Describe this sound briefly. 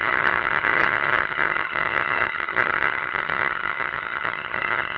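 Motorcycle riding at speed: a steady rush of wind over the bike-mounted camera with the engine running underneath.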